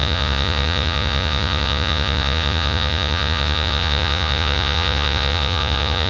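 LML Duramax 6.6-litre V8 turbodiesel idling steadily, with a thin high whine held over the engine note. It is running to circulate fresh fluid through the Allison 1000 transmission while the new pan is checked for leaks.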